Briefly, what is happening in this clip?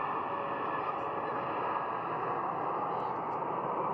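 Jet roar from an Embraer 175 airliner's twin turbofan engines during its landing roll-out: a steady rushing noise with a thin whine that slowly falls in pitch as the aircraft slows and moves away.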